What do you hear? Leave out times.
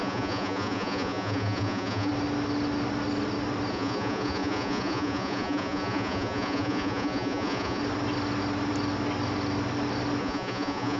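Crickets chirping in an even, steady rhythm of high-pitched pulses, over a constant low hum.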